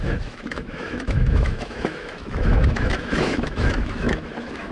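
Mountain bike rolling over a rocky trail: tyres crunching over rock while the bike rattles with a quick run of clicks and knocks. Wind buffets the microphone in low rumbles twice, about one and a half seconds in and again near three seconds.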